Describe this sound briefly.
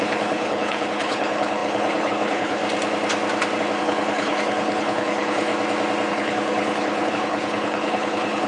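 Hitachi excavator's diesel engine running steadily at high revs while it works. Later it gives way to loud, irregular crashing and rumbling as the brick walls and roof come down.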